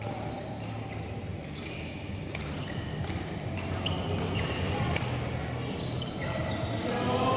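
Badminton being played in an indoor hall: several sharp racket hits on the shuttlecock at irregular gaps of about a second, with short shoe squeaks on the court floor over steady hall noise.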